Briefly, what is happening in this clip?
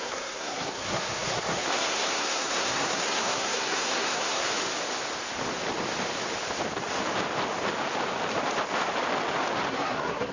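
Wind buffeting the microphone over the continuous rush of breaking waves and water along the hull of a sailing yacht driving through rough seas.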